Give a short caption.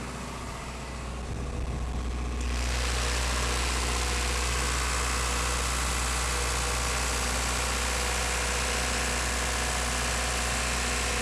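John Deere 4045 four-cylinder turbo diesel of a Triton generator set running at a steady, constant speed with a strong low hum.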